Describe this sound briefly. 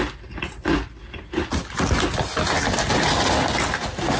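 Potato-chip bag crinkling as a hand reaches in, mixed with the crunching and chewing of wavy honey barbecue potato chips, in irregular crackles.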